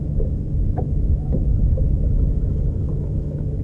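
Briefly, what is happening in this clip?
A boat motor running with a steady low hum, with faint scattered clicks and taps from a fishing reel being slowly cranked against a hooked catfish.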